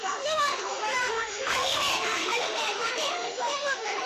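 Many young children's voices talking and calling out at once, overlapping chatter with no single speaker.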